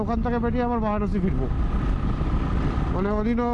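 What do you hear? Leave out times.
Steady low rumble of wind and a Royal Enfield Thunderbird's single-cylinder engine at highway cruising speed, with a man talking over it in four short stretches.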